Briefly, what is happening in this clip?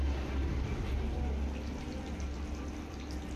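Fish frying in hot oil in a kadai, a steady sizzle, over the low hum of a running fan, with a few faint clicks.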